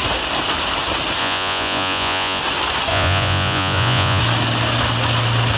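Narrow waterfall pouring onto rocks in a pool: a steady rush of falling, splashing water. About three seconds in, a low steady hum joins it.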